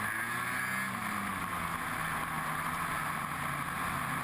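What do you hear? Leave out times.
Ski-Doo snowmobile engine running at speed. Its pitch mostly holds steady but drops and climbs back a few times as the throttle is eased and reopened.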